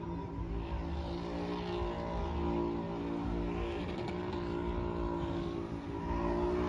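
Pickup truck's engine held at high, steady revs during a burnout, with the rear tires spinning and squealing against the track. The engine note swells a little about two and a half seconds in and again near the end.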